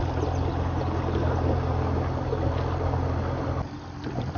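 Outboard motor of a small canopied boat running steadily as the boat pulls away across the water; the engine sound stops about three and a half seconds in.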